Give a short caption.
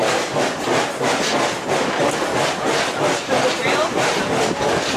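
Steam locomotive under way.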